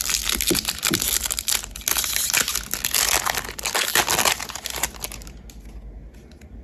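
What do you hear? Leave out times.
Foil wrapper of a Pokémon booster pack crinkling and being torn open by hand.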